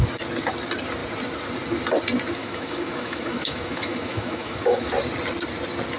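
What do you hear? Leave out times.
Meatballs frying quietly in shallow oil in a frying pan: faint, irregular small pops and ticks of spattering oil.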